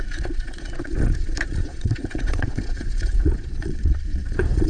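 Underwater sound through an action camera's housing while freediving: a low churning rumble of moving water, with many scattered sharp clicks and knocks.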